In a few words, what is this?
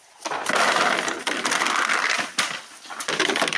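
dry bamboo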